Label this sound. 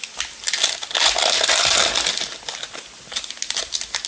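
card pack wrapper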